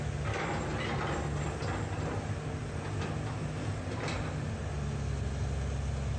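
Caterpillar hydraulic excavator's diesel engine running steadily, with a handful of sharp knocks and clanks, the loudest about half a second in and one more about four seconds in.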